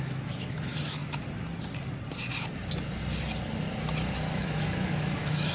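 Steady low engine hum, with short scraping strokes of a hand vegetable peeler taking the skin off a vegetable every second or so.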